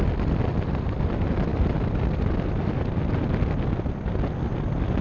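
Wind buffeting the microphone of a camera mounted on the outside of a moving car, heard as a steady, heavy rushing noise with strong low rumble.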